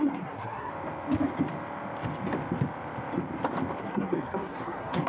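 Irregular knocks and clatter on a small fishing boat, a dozen or so scattered hits, over a steady background hiss.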